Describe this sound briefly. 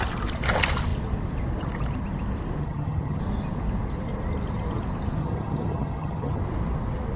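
Crucian carp splashing at the pond surface while spawning.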